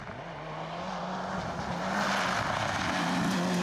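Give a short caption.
Three Mitsubishi Lancer Evolution IX rally cars, with turbocharged four-cylinder engines, pass one after another at full throttle. Each engine note swells to a loud peak as the car goes by, with the pitch stepping through gear changes.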